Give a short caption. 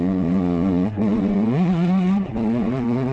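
2003 Yamaha YZ125's single-cylinder two-stroke engine under way on a dirt track, revving up and down over and over as the rider works the throttle and gears.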